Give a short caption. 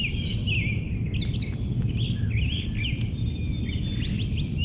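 Several songbirds chirping and singing continuously, many short quick notes overlapping, over a steady low background rumble.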